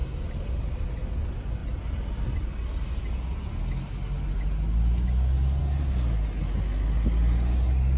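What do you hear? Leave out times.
Car engine and road noise heard from inside the cabin as the car drives slowly.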